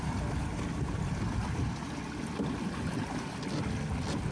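Boat underway on open sea: low rumble of the Suzuki outboard mixed with water rushing past the hull and wind on the microphone. A single sharp knock about two and a half seconds in.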